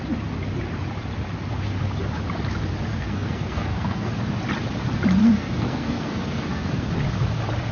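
Shallow muddy stream water lightly splashing and sloshing as hands grope along the bottom, with scattered small drips and clicks over a steady outdoor hiss. A short, low, wavering sound stands out a little past halfway through.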